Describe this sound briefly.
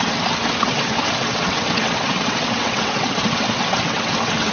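A small rocky stream splashing down a short cascade between boulders.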